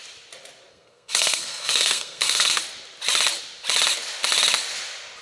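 Echo1 Zombat Stryker M4-style airsoft electric gun (AEG) firing six short full-auto bursts, each a rapid rattle of shots, starting about a second in.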